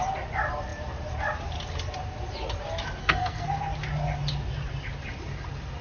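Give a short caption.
Chickens clucking in the background, in short scattered calls, with a few light clicks from the wiring being handled.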